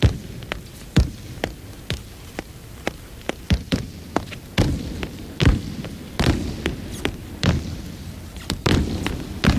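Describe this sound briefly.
Flamenco footwork (zapateado).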